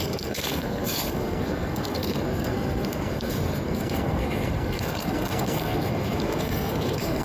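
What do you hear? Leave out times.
Steady shoreline wash of water and wind.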